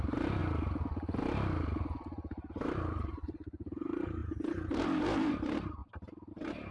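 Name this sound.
motorcycle engine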